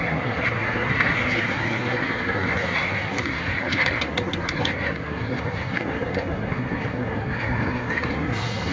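Wind rushing over the microphone, a steady noise, with a brief run of crackles about halfway through.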